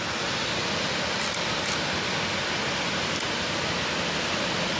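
Nikon D850 DSLR shutter firing on a 2-second self-timer: two faint clicks less than half a second apart, about one and a half seconds in, opening and closing on a 1/3-second exposure. One more faint click follows a second and a half later, over a steady background hiss.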